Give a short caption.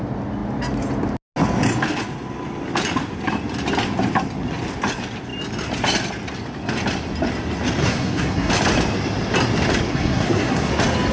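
Tatra tram passing slowly.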